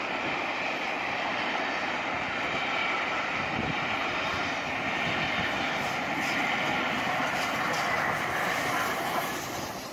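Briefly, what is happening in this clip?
A passenger train of coaches passing close by.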